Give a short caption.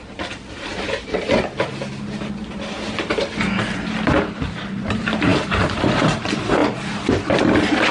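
Irregular knocking, clattering and handling noises of items and packaging being packed back into a cardboard box, with a few sharper knocks scattered through.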